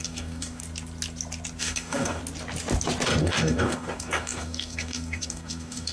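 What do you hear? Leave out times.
A cat licking a lickable paste treat from a hand-held squeeze pouch: fast, fine, wet licking clicks, with a few louder rustles or knocks.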